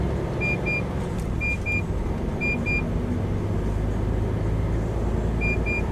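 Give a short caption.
Cab of a MAN TGX semi-truck under way: the diesel engine runs with a steady low hum.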